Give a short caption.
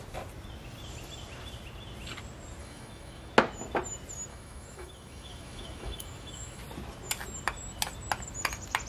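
Small handling sounds at a glass baking dish.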